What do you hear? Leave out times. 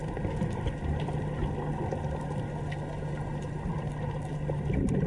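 Scuba diver breathing through a regulator underwater.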